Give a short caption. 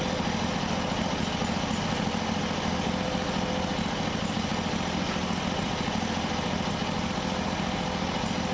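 Predator 670 V-twin engine running at a steady speed on a bench test run.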